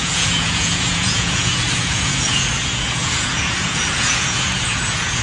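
Steady outdoor background noise with a faint low hum in the first couple of seconds.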